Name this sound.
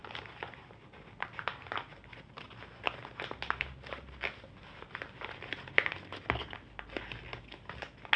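packaging pouch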